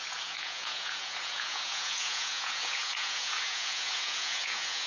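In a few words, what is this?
deep frying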